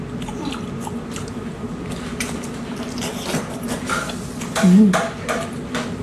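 Close, wet chewing, biting and lip-smacking as a whole octopus in chili oil is eaten, with the ink-filled head being sucked and bitten; a run of louder smacks comes about four and a half seconds in.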